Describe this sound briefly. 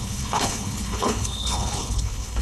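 Wooden spatula stirring and scraping cauliflower, potato and peas through masala in a nonstick kadai. Irregular knocks and scrapes against the pan sound over the sizzle of the spiced vegetables frying.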